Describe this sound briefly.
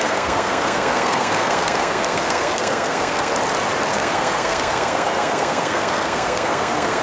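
Soft, steady hiss of a background storm-ambience track, with faint scattered ticks.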